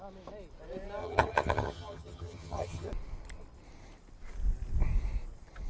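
Voices of people talking and calling out, no words clearly made out, followed about four and a half seconds in by wind buffeting the microphone.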